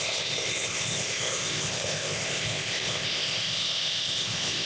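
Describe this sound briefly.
Electric hand mixer running steadily, its twin beaters whipping an egg-based sponge batter in a glass bowl. The batter is still slightly runny and not yet whipped enough.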